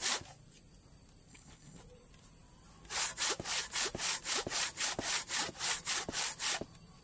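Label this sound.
handsaw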